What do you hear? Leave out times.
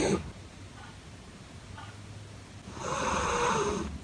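A cat hissing and growling in several rough, breathy bursts, an aggressive warning at the other, newly shaved cat.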